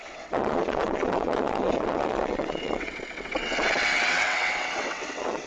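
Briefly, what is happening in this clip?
Suzuki Sepia ZZ 50 cc two-stroke scooter engine revving as the scooter pulls away across loose gravel.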